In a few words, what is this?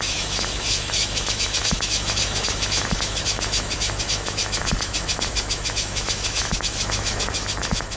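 hiss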